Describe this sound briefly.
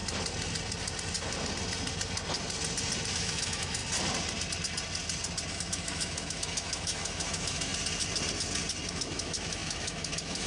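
CSX EMD SD70M diesel locomotives running at low power, their two-stroke 16-cylinder EMD 710 engines giving a steady, rapid rhythmic beat.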